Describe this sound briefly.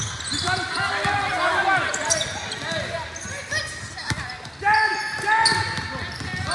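A basketball being dribbled on a hardwood gym floor, a run of repeated bounces amid players' and spectators' voices.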